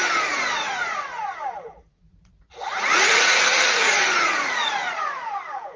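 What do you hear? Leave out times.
Greenworks G24RO 24 V cordless brushless trim router running free with no cut.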